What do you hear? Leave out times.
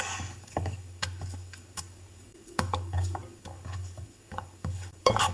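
Raw sweet potato slices being dropped into a bowl of thick batter, with irregular taps and soft wet clicks. A low steady hum runs underneath.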